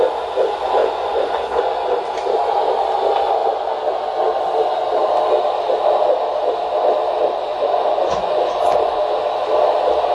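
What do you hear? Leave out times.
Fetal heartbeat at 13 weeks picked up by a Doppler monitor: a fast, regular pulsing through a steady hiss, clear and strong.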